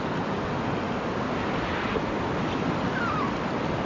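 Whitewater river rapids rushing steadily around an inflatable raft, the churning water an even, continuous noise.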